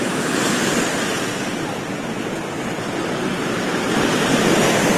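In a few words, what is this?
surf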